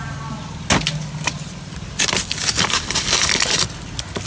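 Hands handling a dug-up strawberry plant and its soil: a sharp knock about a second in, a few light clicks, then a stretch of rustling and crackling, over a steady low hum.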